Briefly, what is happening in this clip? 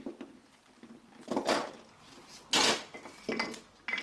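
Bench handling sounds: metal bar clamps and wooden blocks being moved and set down. They come as irregular clicks and knocks, with a few sharp clacks.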